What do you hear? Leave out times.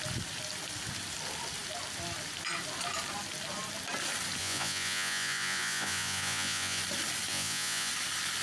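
Chicken, ginger and onion sizzling in a hot wok as they are stir-fried, with a spatula scraping and clicking against the metal.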